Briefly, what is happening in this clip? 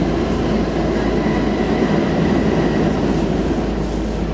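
Stockholm Metro C14 subway car running through a tunnel, heard from inside the carriage: a steady running noise of wheels on rails.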